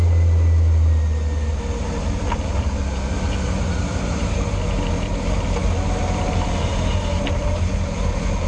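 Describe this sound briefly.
Motorcycle engine heard from on board.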